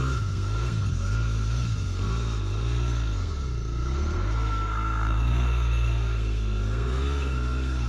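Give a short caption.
KTM dirt bike engine idling steadily.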